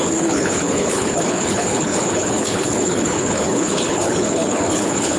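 Close-up chewing of crisp raj kachori, with short crunchy clicks every second or so and wet mouth sounds, over a steady high-pitched whine.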